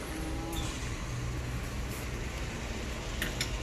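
A steady low mechanical hum with an even background of outdoor noise, and a few faint clicks near the end.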